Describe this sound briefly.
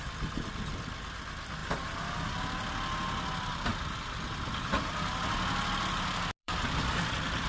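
Ford 4600 tractor's three-cylinder engine working hard under a very heavy trolley load.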